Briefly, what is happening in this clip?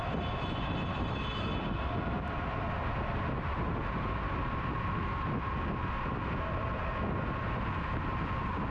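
Riding an electric scooter at speed: wind rushing over the camera's microphone and road noise, with a steady high whine running underneath.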